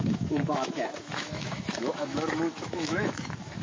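Footsteps on rocky, brushy trail ground, with scattered sharp steps and scuffs, while voices talk quietly in the background.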